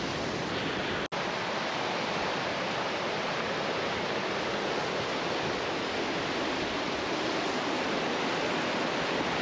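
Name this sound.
river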